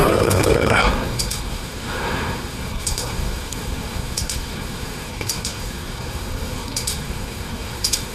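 A brief hum lasting about a second at the start, then computer mouse button clicks, mostly in quick press-and-release pairs, about six times at intervals of a second or so.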